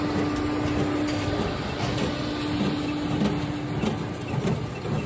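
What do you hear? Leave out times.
Farm tractor engine running.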